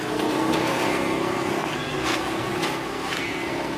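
A motor engine running steadily nearby, with a few short high chirps over it in the second half.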